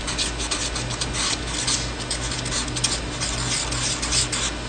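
Sharpie felt-tip marker scratching on paper in quick clusters of short strokes as words are written out, over a faint steady low hum.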